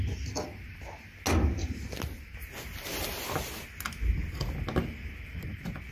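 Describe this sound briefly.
Gun-handling sounds.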